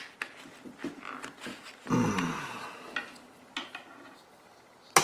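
Small metal parts of a rifle cleaning kit and its canvas pouch being handled: scattered light clicks, a short sound falling in pitch about two seconds in, and one sharp metal click near the end.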